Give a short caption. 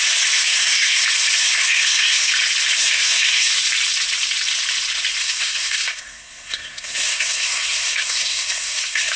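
Hot oil sizzling steadily in a metal karahi as bay leaves, whole spices and sliced onions fry, stirred with a metal spatula.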